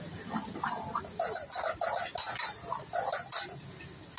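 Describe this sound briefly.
Metal ladle scraping and clanking against a steel wok in quick, irregular strokes as rice is stirred and tossed.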